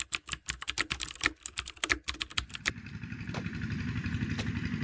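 Rapid, irregular keyboard-typing clicks for about three seconds, then stopping suddenly. A steady low rumble takes over and slowly grows louder.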